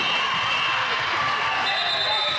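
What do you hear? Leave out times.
Echoing gym noise during a volleyball rally: many voices chattering and calling at once.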